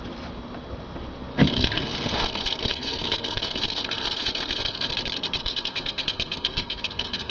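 Small homemade magnet motor's rotor set spinning by hand about one and a half seconds in, then coasting with a fast, even ticking from the rotor and its homemade reed switch of transformer-plate contacts. The motor is unpowered because it is not plugged in, so it is only freewheeling.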